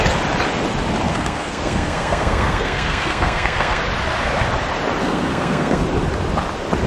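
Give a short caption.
Mountain stream rushing over rocks, a steady, unbroken roar of water.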